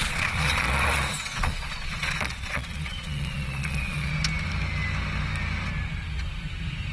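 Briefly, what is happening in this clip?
Off-road race car engine revving hard in repeated surges, with a high whine that rises and falls with each rev.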